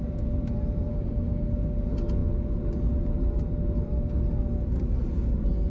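Jet airliner cabin noise while taxiing: a steady low rumble of the engines and rolling gear with a steady hum running through it, and a few faint ticks and rattles.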